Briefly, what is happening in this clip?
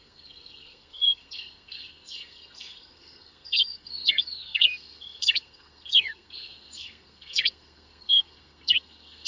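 Common diuca finch (Diuca diuca) singing.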